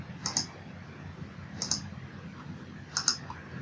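Computer mouse button clicks: three quick double clicks about a second and a half apart.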